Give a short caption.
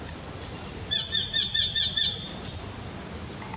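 Eurasian hobby calling: two bursts of rapid, evenly repeated sharp notes.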